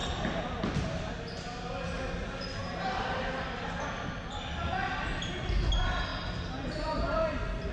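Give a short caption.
Sounds of an indoor futsal game in a large echoing hall: players' voices calling across the court and the ball knocking on the wooden floor, with scattered sharp thuds of kicks.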